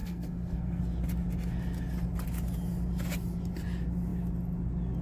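Portable generator running steadily with an even, unchanging hum, and a few faint clicks from handling near the middle.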